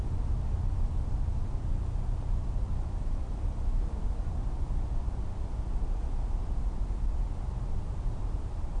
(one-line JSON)
{"title": "Port Meadow, Oxford, UK - Quiet birds and flies and loud trais and planes on Port Meadow", "date": "2015-07-23 19:00:00", "description": "This is the sound in a quiet corner of Port Meadow; one of the many places in Oxford which is extremely rural and where county life meets city life. Horses and cattle graze on the meadow; folk enjoy swimming and boating on the Thames; many people enjoy walking on the green; and large trains pass on the rail line directly next to it. In this recording I was trying to capture something of the ambience of this place; a very simple recording made with EDIROL R-09 in the grass underneath a tree.", "latitude": "51.77", "longitude": "-1.28", "altitude": "59", "timezone": "Europe/London"}